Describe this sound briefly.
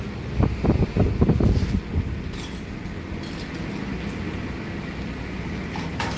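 A steady fan-like hum.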